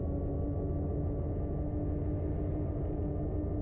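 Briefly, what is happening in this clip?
A vehicle's engine running while driving, over steady road and wind noise.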